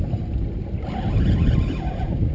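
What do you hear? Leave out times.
Water lapping and slapping against a small fishing boat's hull in a light chop, with an irregular low rumble of wind on the microphone.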